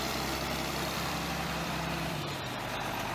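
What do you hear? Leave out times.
John Deere 4840 tractor's six-cylinder turbo diesel engine running at a steady idle.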